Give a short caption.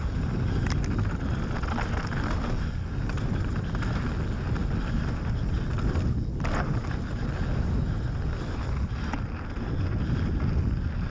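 Wind buffeting the microphone and tyres rumbling over a rocky dirt trail as a mountain bike descends, with scattered sharp clicks and knocks from the bike.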